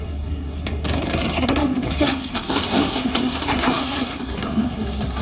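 Excavator bucket tipping a load of soil and stones into a steel tractor trolley: a loose clatter and crunch of rock on metal from about a second in, over the steady hum of running engines.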